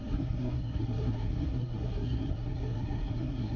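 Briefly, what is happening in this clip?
Combine harvester running steadily while harvesting corn.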